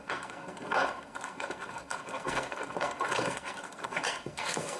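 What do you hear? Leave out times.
Hands handling and fitting the plastic and foam parts of a ready-to-fly RC model plane on a workbench.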